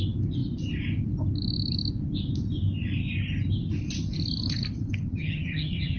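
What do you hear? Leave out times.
Birds calling.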